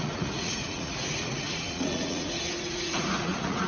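Y83-6300 hydraulic briquetting press running: a steady hydraulic hum with high, squeal-like hiss over it. The hum changes pitch about two seconds in and again about three seconds in, as the press moves to the next stage of its cycle.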